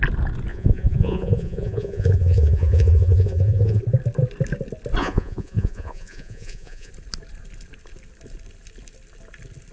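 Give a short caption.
Underwater water noise picked up by a camera in a housing as a diver swims down over a coral reef.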